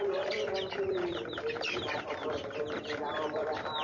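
A flock of chicks peeping, many short falling chirps overlapping without a break, with lower, steadier hen clucking underneath.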